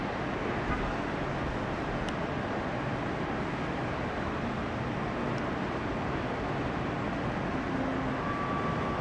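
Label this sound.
engine noise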